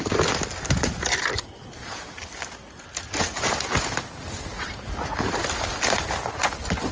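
Footsteps crunching through dry fallen leaves and brush, with twigs snapping underfoot in irregular crackles and a short lull about two seconds in.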